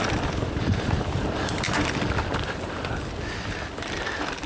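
Full-suspension mountain bike rolling over a dirt forest trail: tyres crunching on dirt and leaves, with the bike rattling and clunking over bumps and wind rushing on the microphone. A couple of low thumps come near the start and about a second in, sharp clicks about two seconds in, and it gets somewhat quieter over the last couple of seconds.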